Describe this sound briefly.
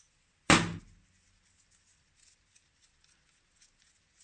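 Small metal clicks and taps of a ring spanner on the pivot bolts of a Mafac Racer centre-pull brake as its aluminium arms are taken apart.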